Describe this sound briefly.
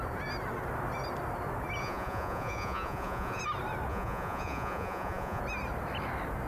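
Outdoor ambience of many birds calling, with geese honking, over a steady low background noise.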